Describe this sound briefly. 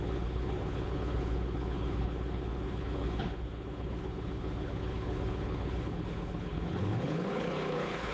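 2017 Ford Mustang GT's 5.0 V8 on its factory stock exhaust.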